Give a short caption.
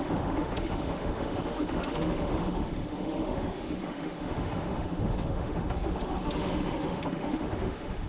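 Foes Mutz mountain bike ridden over slickrock: the rear hub's freewheel gives a steady ratcheting buzz as it coasts, over tyre and frame rattle.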